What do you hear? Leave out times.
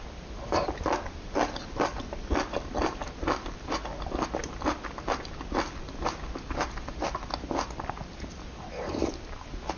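Close-miked chewing and biting of food.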